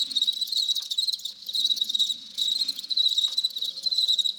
Cecrea La Ligua - Hundreds of crickets (close recording)
Close recording of crickets inside a plastic box during a laboratory with children in CECREA La Ligua (Chile).
The cricket are "fulvipennis" crickets, around 300 crickets are inside the box.
Recorded during the night trough two Sanken Cos11 D microphones, on a Zoom H1 recorder.
Recorded on 10th of July 2019.